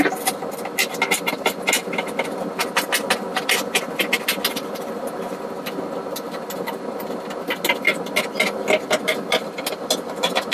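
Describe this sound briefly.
Scissors cutting corrugated cardboard: runs of crisp snips and crunches, coming in several bursts with short pauses between.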